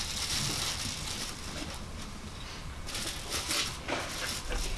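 Small statue pieces being handled and gently pressed into place: rustling and scraping, with a few sharper clicks about three to four seconds in.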